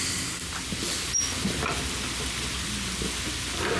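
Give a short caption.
Food sizzling steadily in an iron frying pan over a wood-fired hobo stove, with a metal spatula knocking and scraping against the pan a few times, loudest about a third and just over half way in.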